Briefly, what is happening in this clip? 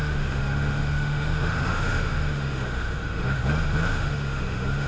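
Snowmobile engine running under way.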